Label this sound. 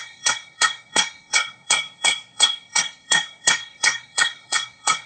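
hammer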